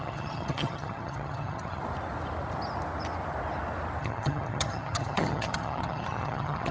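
Soccer ball being kicked across grass: a few scattered thuds and knocks, the sharpest about four seconds in, over a steady outdoor hiss.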